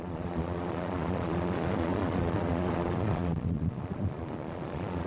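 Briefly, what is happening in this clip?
Wind buffeting the microphone over waves washing along a fishing boat's hull.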